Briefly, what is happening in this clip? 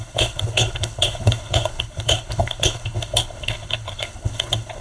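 Irregular, sharp clicks of the combination code wheels on an Abus key lockbox being turned one by one with a thumb. A feeler-gauge shim holds them bound while he feels for the loose spot that gives away each digit of the combination.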